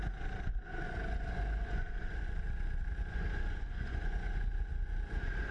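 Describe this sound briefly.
Go-kart engine running continuously under throttle as the kart laps the track, with a few brief dips in the sound.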